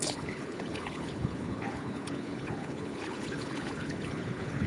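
Hands groping and sloshing through shallow muddy water to catch fish by hand, with short splashes now and then; the sharpest comes about a quarter second in.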